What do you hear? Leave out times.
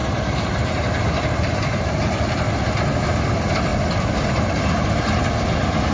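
Laverda M100 AL combine harvester running steadily under load while cutting and threshing wheat. Its engine and threshing machinery make a loud continuous drone.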